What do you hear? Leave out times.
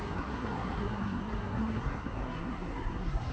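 Steady low rumble of motor traffic, with no single sound standing out.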